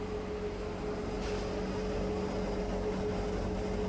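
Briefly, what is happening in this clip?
A stationary C151 metro train standing at the platform with its doors open: a steady hum from its air-conditioning and auxiliary equipment, with one constant mid-pitched tone.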